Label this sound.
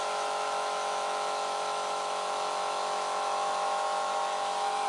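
electric motor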